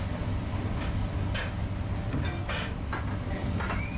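Commercial kitchen noise: the steady rumble and hiss of the extraction hood fans, with scattered clinks and clatters of utensils and plates, and a short squeak near the end.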